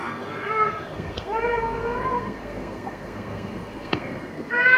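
A cat meowing three times, two faint calls early and a louder, longer call of about a second near the end.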